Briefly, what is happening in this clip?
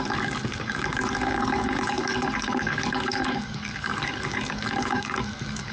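Thin stream of water from a bathroom faucet running into the sink while a tabby cat drinks from it, with a steady low hiss and many small irregular splashy clicks.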